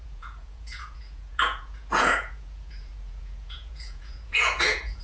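African grey parrot making a few short, breathy noises: a pair a little under two seconds in and two more near the end.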